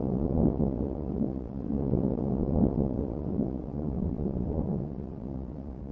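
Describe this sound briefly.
Thunder rumbling in a thunderstorm.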